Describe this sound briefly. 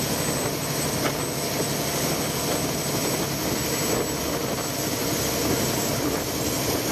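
Canal express boat's diesel engine running loud and steady under way.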